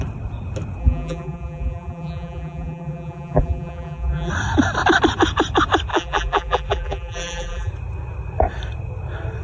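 American robin pecking at its own reflection in a car's side mirror, a territorial attack on what it takes for a rival. It makes a rapid run of about a dozen sharp taps, about five a second, a little past the middle, with a single tap before and another after.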